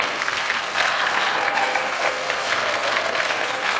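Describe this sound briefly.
Studio audience applauding steadily as prizes are handed out.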